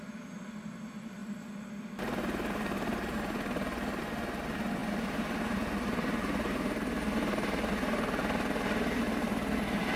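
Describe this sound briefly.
Airbus H130 (EC130 B4) helicopter starting up: its Turbomeca Arriel 2B1 turboshaft spools up with a rising whine as the main rotor gathers speed.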